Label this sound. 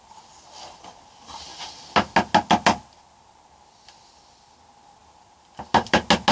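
knocking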